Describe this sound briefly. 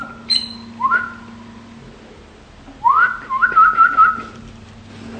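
Canary singing in short whistled phrases.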